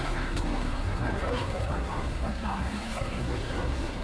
alassio, via giovanni batista, weekly market
atmosphere on the weekly market in the morning time
soundmap international: social ambiences/ listen to the people in & outdoor topographic field recordings
25 July, ~18:00